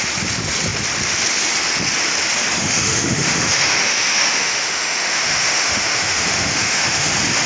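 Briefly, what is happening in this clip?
Sea waves washing and breaking against shoreline rocks, with wind buffeting the microphone in gusts.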